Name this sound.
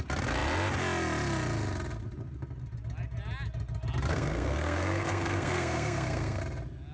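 motorcycle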